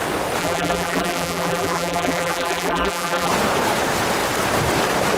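Sea waves washing steadily, a continuous surf hiss with no distinct breaks.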